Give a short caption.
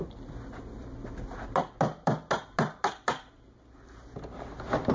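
Knocks from the Rug Doctor carpet cleaner's wheel being worked onto its axle by hand. There are a few scattered knocks early on.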